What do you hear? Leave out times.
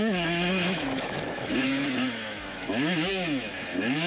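Husqvarna TC125's two-stroke single-cylinder engine being ridden hard on a motocross track. It runs high and steady.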